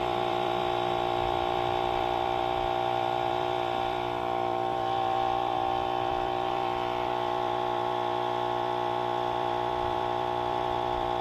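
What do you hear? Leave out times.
OutdoorMaster "The Shark" electric SUP air pump running steadily as it inflates a paddleboard, a constant motor whine with several steady tones. It is in its low-volume, high-pressure stage.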